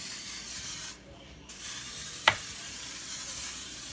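Aerosol cooking spray hissing from its can in two long bursts, with a short break just over half a second in. A single sharp click about two seconds in is the loudest moment.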